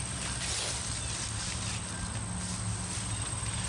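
Soft rustling of grass and a mesh pop-up enclosure being handled, with a faint scuff about a second in, over a steady low rumble and a faint steady high whine.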